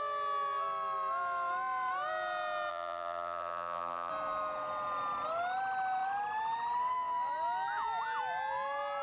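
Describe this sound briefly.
Several fire truck sirens sounding at once as the engines pass. Long wails slowly fall in pitch and repeatedly climb back up, overlapping each other.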